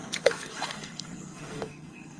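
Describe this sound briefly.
A small roach dropped from the hand back into the pond.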